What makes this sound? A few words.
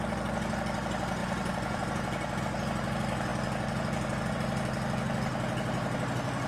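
motorcycle engine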